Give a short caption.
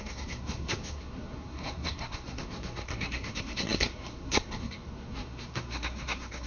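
A plastic tool scraping pressed eyeshadow powder out of the pans of a palette: dry, scratchy rasping in runs of quick strokes with brief pauses between them.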